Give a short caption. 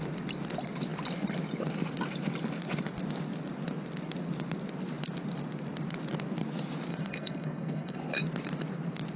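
Wood campfire crackling and popping under a pan of batter fritters frying.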